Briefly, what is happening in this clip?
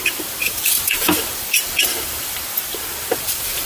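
A small detail whittling knife making short slicing cuts into butternut wood held in the hand: an irregular run of sharp little clicks and snaps as the blade parts the wood, coming in clusters with brief pauses between.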